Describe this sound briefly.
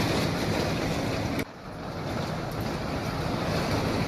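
Violent storm wind gusting through trees, with heavy rain and wind buffeting the microphone.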